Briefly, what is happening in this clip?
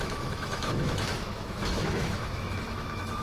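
Electric traction-motor whine of a MAN Lion's City Hybrid bus, heard from inside the cabin.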